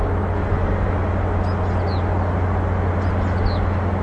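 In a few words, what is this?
bird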